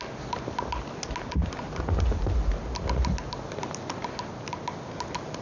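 Three-toed woodpecker pecking at a tree trunk: light, irregular tapping clicks, several a second. A single low thump about one and a half seconds in, then a low rumble for about a second.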